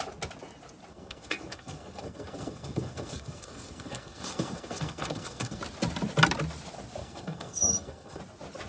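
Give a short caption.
Gerberian Shepsky (German shepherd–husky mix) puppies and an adult dog scuffling and pawing close by on a snowy wooden deck.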